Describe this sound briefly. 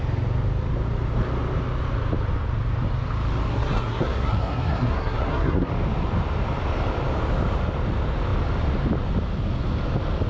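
Motor scooter riding through traffic: a steady low rumble of engine, tyres and road noise.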